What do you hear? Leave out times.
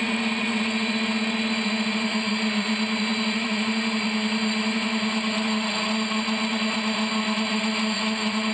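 3DR Iris+ quadcopter's four brushless motors and propellers, heard close up through its onboard camera, running in flight with a steady hum.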